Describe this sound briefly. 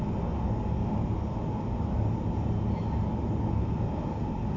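The cabin of a Kawasaki Heavy Industries C151 metro train running at speed on an elevated track.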